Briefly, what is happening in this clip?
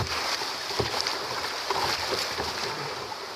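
Whitewater rapids rushing in high water after heavy rain, with waves splashing around the bow of a kayak.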